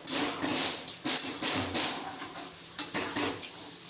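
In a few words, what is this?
spatula and pan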